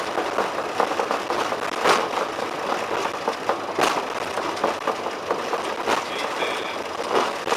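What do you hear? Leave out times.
Cockpit noise of a Boeing 737-500 moving fast along the runway: a loud, steady rush of engine and airflow.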